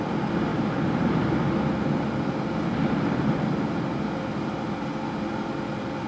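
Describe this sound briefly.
Seoul Line 5 subway train heard from its cab.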